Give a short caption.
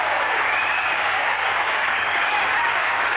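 Studio audience applauding steadily, with a few faint voices rising over the clapping.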